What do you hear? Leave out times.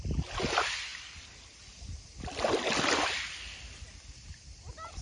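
Small waves lapping at a shallow sandy shore.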